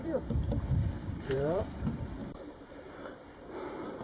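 Two short snatches of speech in the first two seconds over low rumbling noise, then quiet background.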